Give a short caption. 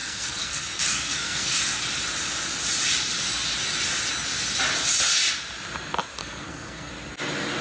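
Fiber laser cutter cutting thin stainless steel sheet: a steady hiss of cutting gas from the nozzle, broken by many short clicks as the head works through the pattern.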